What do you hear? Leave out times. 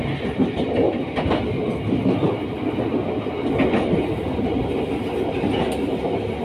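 Train running along the track: a steady rumble of steel wheels on rails, with the clack of rail joints and scattered sharp clicks.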